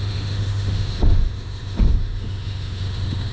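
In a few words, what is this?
car engine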